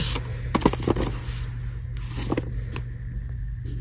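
Paperback books handled on a store shelf: a few short taps and scrapes as books are set down and slid, clustered near the start and again a little past halfway, over a steady low hum.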